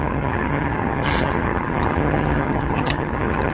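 Steady vehicle rumble and hiss heard from inside a car, with no speech.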